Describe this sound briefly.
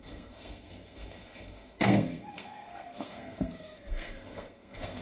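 Irregular wet slaps, scrapes and knocks of gloved hands working wet mud plaster onto a wall.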